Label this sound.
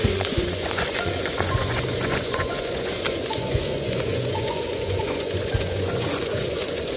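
frying food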